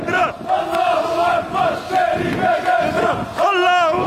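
A group of men chanting and singing together in loud celebration, many voices at once.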